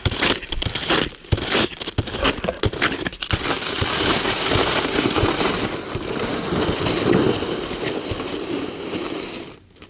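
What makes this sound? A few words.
snow crunching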